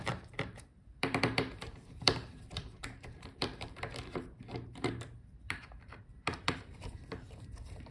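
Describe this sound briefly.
Scattered light clicks and ticks, some in quick clusters, of a precision screwdriver turning out the bottom-cover screws of a Lenovo ThinkPad X13 Gen 2 laptop.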